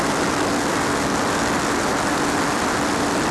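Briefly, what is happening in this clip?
RC model plane's electric motor and two-blade propeller running steadily in flight, heard from a camera on board, with a rush of wind over the microphone.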